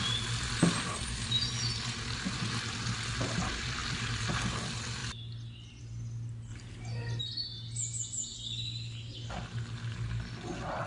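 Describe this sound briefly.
Chicken livers and bell pepper strips sizzling in a hot oiled pan.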